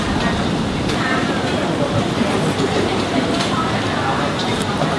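Busy restaurant ambience: a steady background noise with other diners' indistinct chatter, and a few light clinks of a metal fork and spoon against a ceramic plate.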